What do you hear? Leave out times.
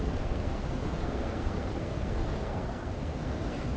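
Waterside birds calling.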